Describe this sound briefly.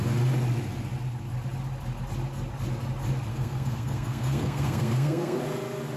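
Fox-body Mustang engine idling while its ignition timing is being retarded for nitrous, with the engine unhappy at that much retard.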